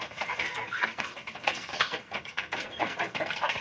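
A flock of hens pecking food from a tray on a concrete floor: many quick, irregular clicks of beaks, with soft clucking among them.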